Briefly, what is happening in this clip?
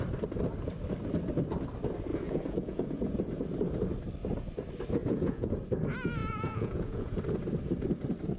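Toboggan sledge running down a stainless-steel trough: a continuous rumbling clatter of the sled on the metal channel.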